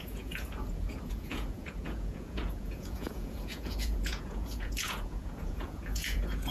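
Canned tuna being scraped from its tin and pressed into a stainless-steel food bowl by hand. Irregular soft, wet squishes mix with light metal scrapes and clicks, a few of them sharper near the end.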